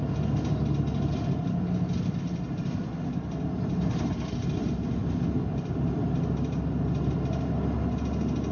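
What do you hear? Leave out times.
City route bus's engine and drivetrain running steadily under way, heard from inside the cabin.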